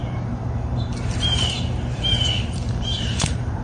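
A few short, high bird chirps, each a brief slightly falling note, over a steady low background hum, with one sharp click about three and a half seconds in.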